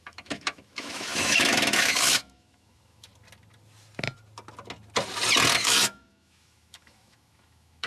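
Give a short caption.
Impact wrench running bolts in, in about six separate bursts.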